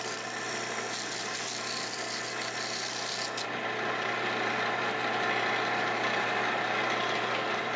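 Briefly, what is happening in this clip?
Jet wood lathe running with a steady motor hum as it spins a cardboard motor mount tube with plywood centering rings.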